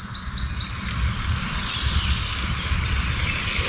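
A songbird singing a fast series of short, high, down-slurred notes, about five a second, that stops about a second in, over a low rumble.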